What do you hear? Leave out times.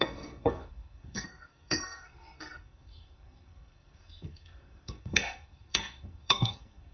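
Kitchenware being handled: dishes, pans and utensils clink and knock in irregular bursts, a few of the clinks bright and ringing.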